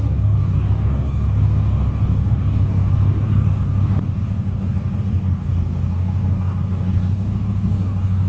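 Dodge Ram SRT-10 pickup's 8.3-litre V10 idling steadily, a low, even exhaust note.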